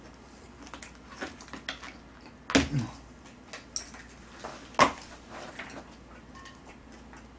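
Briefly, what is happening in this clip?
Chopsticks and a spoon clicking and scraping against plates and bowls while eating, in scattered, irregular taps.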